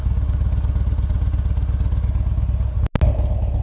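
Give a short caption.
Motorcycle engine running at low speed, a steady low sound.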